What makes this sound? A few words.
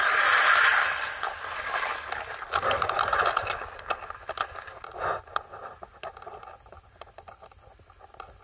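skis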